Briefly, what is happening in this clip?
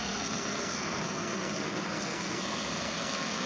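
Loud, steady jet noise of a four-engined Boeing 747 freighter passing low overhead on landing approach, a broad rushing sound with a faint high whine.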